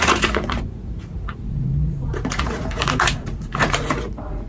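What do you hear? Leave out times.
Plastic crinkling, tapping and small clicks from gloved hands handling plastic mixing cups and pigment containers.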